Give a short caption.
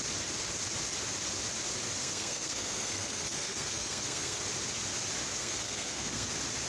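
Heavy rain pouring steadily onto pavement and lawns, an even hiss with no break.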